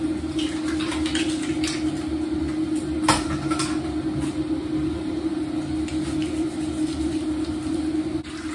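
Bathroom tap running into a sink, with small clicks and one sharp knock about three seconds in; the running water gets quieter near the end.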